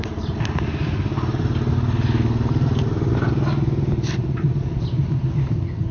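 A low engine rumble that grows louder about a second in and eases off again, with a few light clicks over it.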